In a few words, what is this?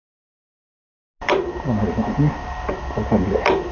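sewing machine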